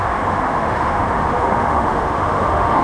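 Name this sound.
wind and water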